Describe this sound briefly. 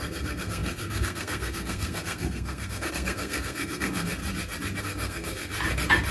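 A block of homemade chocolate being grated on a flat metal hand grater. A few separate scraping strokes come first.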